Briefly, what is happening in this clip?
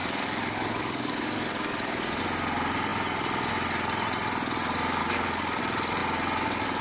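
A walk-behind tractor's engine running steadily as the machine drives through water and mud.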